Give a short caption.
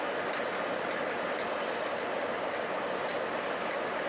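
Class 47 diesel-electric locomotive with its Sulzer V12 diesel engine running as it draws slowly past, hauling a Class 52 'Western' diesel-hydraulic.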